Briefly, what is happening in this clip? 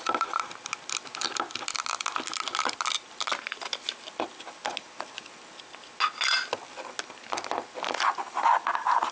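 Thin plastic wrapping being peeled off and crinkled on a small hard clear plastic case, with irregular clicks and taps as the case is handled, coming in uneven bursts.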